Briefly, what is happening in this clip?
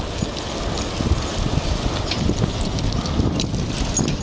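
Continuous rolling noise of a bicycle moving along an asphalt path, with wind rumbling on the microphone in irregular gusts.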